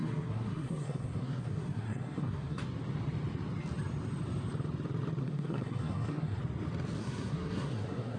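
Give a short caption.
Motorcycle ride in city traffic: steady wind and road noise on a helmet-mounted phone's microphone.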